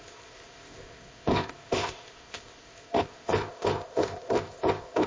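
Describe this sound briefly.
Batoning: a wooden baton knocking on the spine of a bushcraft knife to drive the blade down through a short log round. The sharp knocks come in runs.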